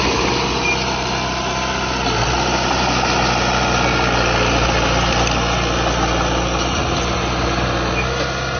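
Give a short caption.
Heavy diesel engine of earthmoving machinery running steadily.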